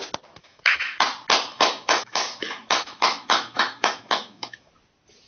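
Hand clapping: a few scattered claps, then a steady run of about fourteen claps at three to four a second, stopping about four and a half seconds in.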